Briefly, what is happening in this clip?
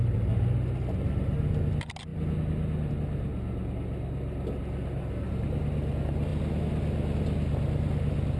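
A Ford F-250's 7.3-litre IDI V8 diesel engine running at low speed as the truck drives off-road, its pitch slowly rising and falling with the throttle, heard close up at the front fender.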